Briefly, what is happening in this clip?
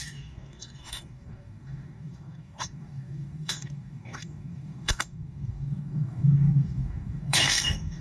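Miniature stainless steel toy utensils clinking and tapping against each other as they are handled, among them a tiny steel cup and its lid. The taps come scattered and light.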